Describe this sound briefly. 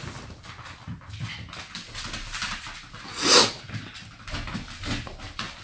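Yorkshire terrier's faint snuffling and breathing.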